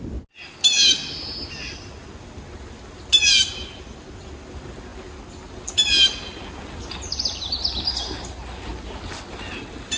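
A songbird singing the same short phrase of high notes that step downward, four times about two and a half seconds apart, with softer high twittering in between.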